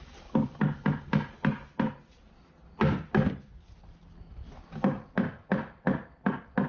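Claw hammer striking a wooden box being nailed together: a quick run of about six blows, two more a second later, then another run of about six, roughly three blows a second.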